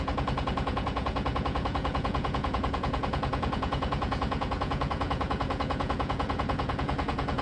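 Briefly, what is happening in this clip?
Small road roller's diesel engine running, a steady rapid clatter over a low hum.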